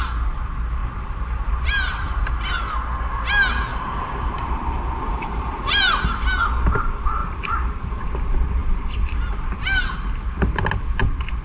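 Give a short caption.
Birds calling: short arched cries, singly and in quick runs of two or three, over a low steady rumble.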